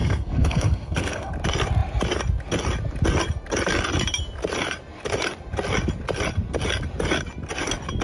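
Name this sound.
pick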